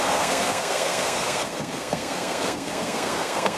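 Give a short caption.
Hurricane wind blowing hard in gusts, a dense rushing hiss that swells and eases.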